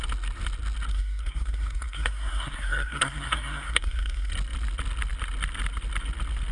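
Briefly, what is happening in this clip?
Mountain bike descending a rough forest trail at speed, heard close up: a loud, steady rumble of wind and trail on the microphone, with frequent knocks and rattles from the bike over stones and roots.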